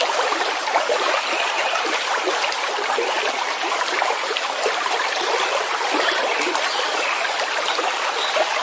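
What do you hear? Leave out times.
Stream water running steadily: an even, unbroken wash of water sound with small splashy flecks in it.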